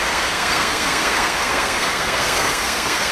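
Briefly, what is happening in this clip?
Surf and churning water with wind buffeting the microphone, under the low drone of outboard boat engines running through the waves.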